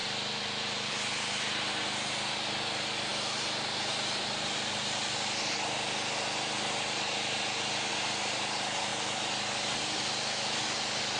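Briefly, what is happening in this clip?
Pressure washer running steadily, its motor and pump humming under the loud hiss of the water jet as it rinses soap foam off a car's paint.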